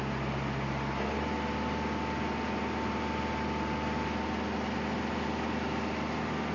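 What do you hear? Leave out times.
Crane engine running steadily while hoisting a heavy diesel power pack on its wire rope.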